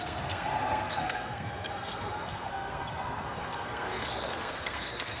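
Basketball game sound on a hardwood gym court: the ball bouncing, players' shoes and voices, ringing in a large hall, with a high squeak near the end.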